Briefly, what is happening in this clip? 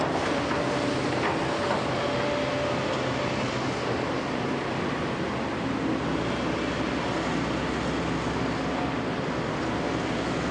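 Diesel engine of a JCB JS220 tracked hydraulic excavator running steadily under load as the machine works, with a hydraulic whine that comes and goes and a few metallic clanks.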